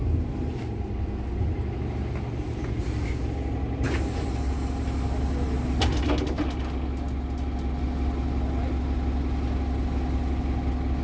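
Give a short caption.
Inside a city bus: the engine hums steadily at a stop.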